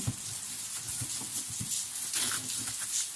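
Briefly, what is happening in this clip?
Foil-faced bubble insulation rustling and crinkling as it is handled and pressed against the wooden wall of a small incubator, with scattered light knocks.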